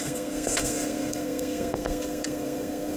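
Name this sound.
laptop keyboard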